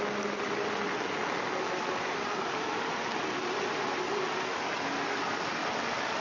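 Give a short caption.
Steady rush of heavy rain and floodwater flowing across a road, an even noise that holds at one level throughout.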